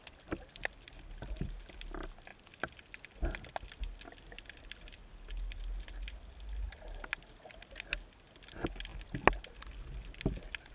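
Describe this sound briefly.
Underwater sound picked up through a camera housing in shallow surf.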